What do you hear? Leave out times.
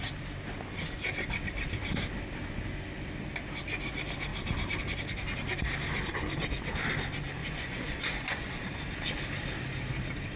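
Sailing yacht under way.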